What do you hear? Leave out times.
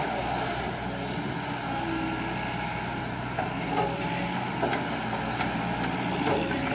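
Volvo EC210D crawler excavator working a dig cycle: its diesel engine and hydraulics run steadily under load.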